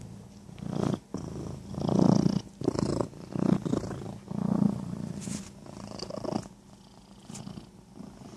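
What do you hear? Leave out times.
Domestic cat purring close up.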